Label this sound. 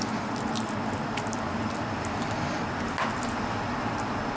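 kitchen utensils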